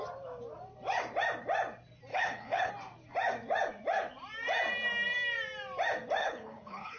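Cats yowling in a fight standoff: groups of short, rapid cries about three a second alternating with long drawn-out yowls that rise and fall in pitch.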